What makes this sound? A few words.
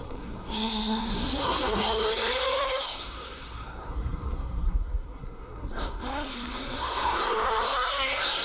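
nitro RC engine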